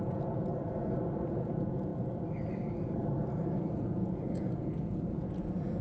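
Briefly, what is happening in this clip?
Steady low rumble of wind on a bike-mounted GoPro and tyre noise from a beach cruiser bicycle riding along, with a few faint high chirps now and then.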